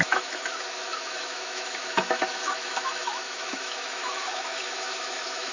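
Water running steadily, a tap or shower, with a few small clicks from toiletry bottles being handled.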